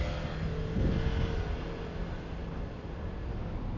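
Road traffic: a motor vehicle passing close by with a steady engine hum that fades out about three and a half seconds in, over a low rumble of tyres and wind on the microphone.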